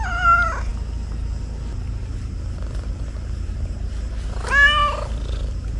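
An animal calling twice: two short pitched calls about five seconds apart, the first falling slightly in pitch, over a steady low rumble.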